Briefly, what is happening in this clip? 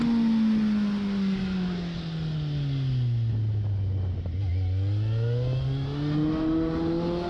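2005 Kawasaki Z750's inline-four engine running through a full carbon exhaust with the dB killer removed, ridden hard on a winding climb.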